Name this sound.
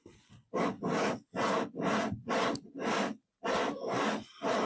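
seacock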